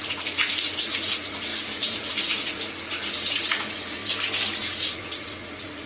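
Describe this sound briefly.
Shower running: water spraying and splashing on a person and the tiles, over a steady low hum.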